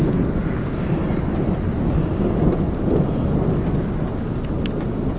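Thunderstorm wind buffeting the microphone: a low, steady rumble.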